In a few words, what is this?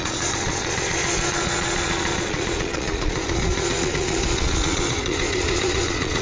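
motorcycle engine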